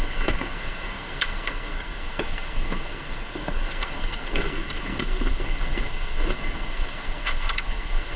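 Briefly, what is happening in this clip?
Irregular clicks and light knocks from hands working a black rubber plug on a small chain inside a fibreglass boat storage compartment, with a faint steady low hum underneath.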